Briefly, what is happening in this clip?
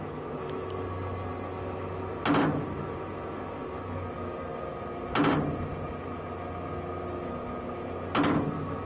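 Hüdig Iromat II TD hose-reel irrigator's drum drive.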